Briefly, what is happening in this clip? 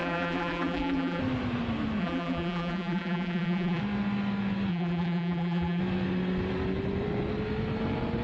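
Onboard sound of a 1996 Suzuki GSX-R 750's inline-four engine running hard at track speed, with heavy wind rush. The revs climb and fall several times.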